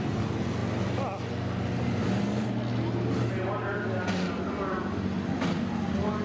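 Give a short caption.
Several demolition derby minivan engines revving hard, their pitch rising and falling again and again, with sharp metal crashes as the vans ram each other.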